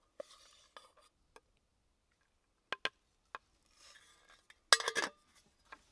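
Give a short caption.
A spoon scraping and clinking in a metal pot of cooked buckwheat porridge, in scattered strokes.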